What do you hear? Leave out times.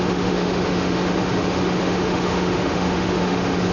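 International 1460 combine running steadily while its unloading auger pours sunflower seed into a steel trailer.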